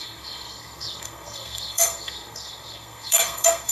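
Steel saucepan and hand tea strainer clinking, three sharp metallic knocks with a short ring, as the pan is drained and lifted off the strainer over the cup. Faint birds chirp repeatedly in the background.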